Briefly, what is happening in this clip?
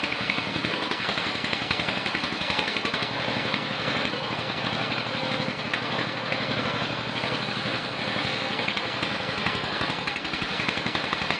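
A sawmill's engine running steadily with a fast, even pulse and small shifts in tone.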